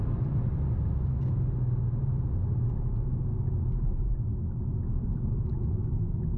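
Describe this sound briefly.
Hyundai Sonata on the move: a steady low rumble of engine and road noise.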